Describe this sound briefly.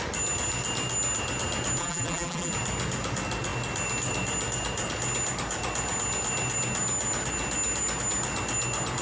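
Mantua/Tyco GP-20 HO-scale model locomotive's electric motor and gear drive running: a rapid, even clicking with a thin high whine.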